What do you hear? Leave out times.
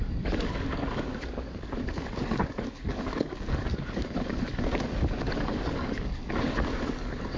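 Wind rushing over the microphone of a body-mounted camera on a fast mountain-bike run, mixed with tyre noise on the trail and frequent knocks and rattles as the bike goes over bumps.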